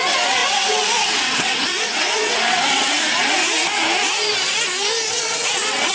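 Several nitro RC buggy engines running at high revs at once, their whining pitches rising and falling over one another as the cars accelerate and back off around the track.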